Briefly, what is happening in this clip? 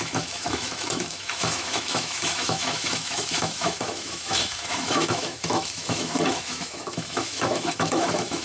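Wooden spoon stirring and scraping flour into hot water in a stainless steel pot, scalding the flour for paratha dough.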